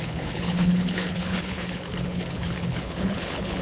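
Loaded shopping cart pushed across an asphalt parking lot, its wheels and wire basket rattling steadily with a low rumble.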